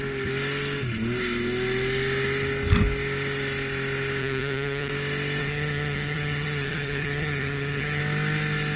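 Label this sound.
snowmobile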